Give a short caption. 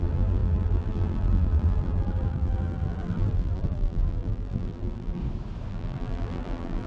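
Tiller outboard motor pushing an aluminium jon boat at speed, a steady drone with wind on the microphone.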